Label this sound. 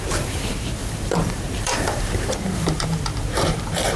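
sewing machine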